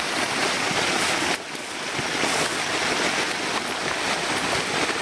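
Waterfall rushing close by in a steady roar of falling water, dropping slightly in level and changing character about a second in.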